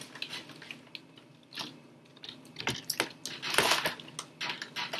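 Paper picture sheet being handled and pressed onto a whiteboard: soft rustles and small taps, quieter for about a second and a half, then a cluster of taps and rustles.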